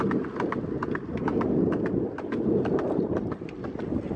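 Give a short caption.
Wind rumbling hard on the microphone of a camera carried at riding speed.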